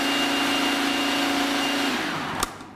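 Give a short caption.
Electric food processor blending a wet raw pizza-crust mixture. After a few plastic clicks as the lid and pusher are set.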